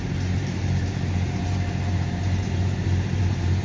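Small diesel engine of compact construction machinery (mini excavator and skid-steer loader) running at a steady idle, a constant low hum with no revving.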